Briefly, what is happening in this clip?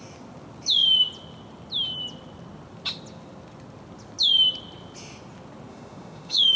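Birds calling.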